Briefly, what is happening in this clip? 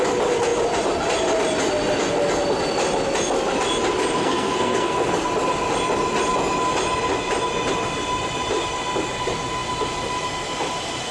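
New York City 7 subway train pulling into an elevated station.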